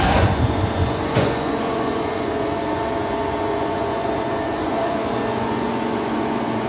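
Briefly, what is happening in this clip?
CNC lathe running with a steady machine hum carrying several fixed tones.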